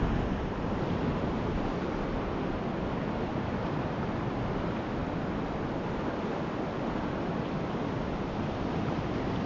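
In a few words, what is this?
river rapids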